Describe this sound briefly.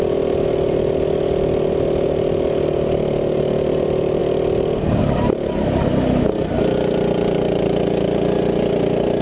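Rental go-kart engine running at speed, its note climbing slowly and dipping briefly a few times as the throttle is lifted and reopened.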